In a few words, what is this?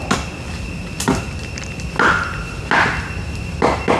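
knocks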